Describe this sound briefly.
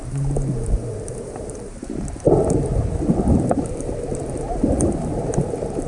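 Muffled underwater sound from a microphone held below the surface: a low, churning rush of moving water that swells and fades.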